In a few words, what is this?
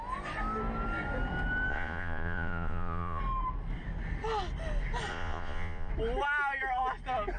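police siren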